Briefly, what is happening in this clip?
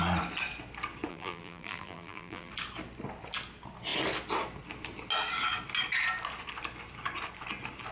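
Metal spoon repeatedly clinking and scraping against a ceramic soup bowl at irregular intervals, with eating sounds of pozole broth being spooned into the mouth and chewed in between.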